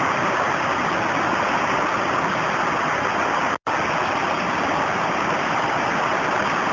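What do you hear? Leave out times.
Shallow rocky stream running steadily, a continuous rush of water over stones.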